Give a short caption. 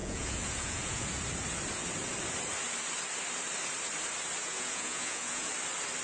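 Thunderstorm: heavy rain with a steady hiss throughout.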